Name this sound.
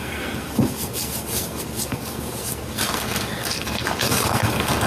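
plastic bag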